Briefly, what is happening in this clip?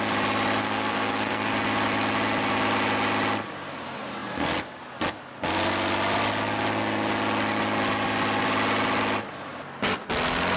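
Diesel engine of an eight-wheeled trial truck working under load as it crawls through mud. The sound cuts out briefly a few times.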